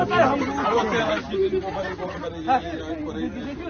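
Speech only: several people talking, their voices overlapping in chatter.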